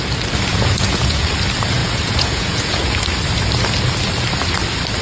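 Steady rain, an even hiss with many scattered drop ticks.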